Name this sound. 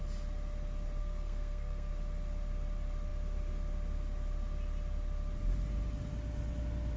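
bus engine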